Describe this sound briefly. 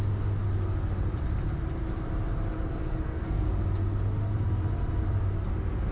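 Steady low engine rumble and road noise of a city bus driving in traffic, with wavering engine tones as it speeds up and slows.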